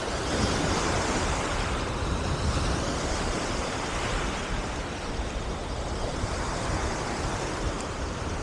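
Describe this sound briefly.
Surf breaking and washing up a sandy beach, a steady wash that swells and eases, with wind rumbling on the microphone.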